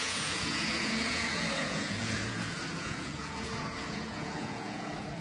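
Steady background machine noise in a workshop, slowly growing quieter.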